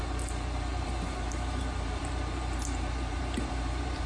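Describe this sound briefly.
A fork clicking and clinking a few times against a plate of noodles, with soft eating sounds as a bite is taken, over a steady low hum.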